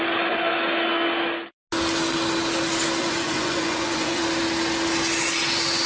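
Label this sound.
vacuum cleaner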